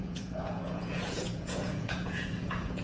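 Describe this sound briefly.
Close-miked eating: a wooden spoon knocking and scraping against a sizzling plate and a wooden rice bowl, with chewing and mouth noises. The knocks are short and irregular.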